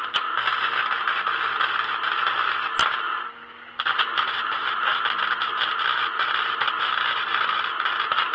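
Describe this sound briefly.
Arc welding a steel brace onto a grill leg.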